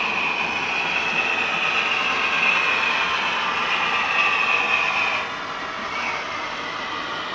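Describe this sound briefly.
Brawa V100 (BR 213) model diesel locomotive with a sound decoder running on a model railway: a steady mechanical whir and clatter of the model's drive and wheels on the track, mixed with the decoder's diesel sound.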